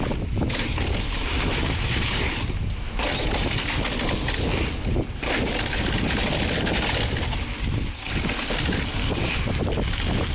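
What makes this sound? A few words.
mountain bike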